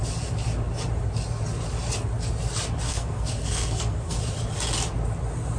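A plastic comb raking through a long section of hair in quick, irregular short strokes, a dry scratchy rasp with each pass, over a steady low hum.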